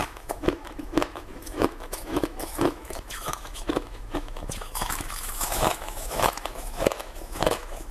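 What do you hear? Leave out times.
A person biting and chewing chunks of cloudy ice close to the microphone.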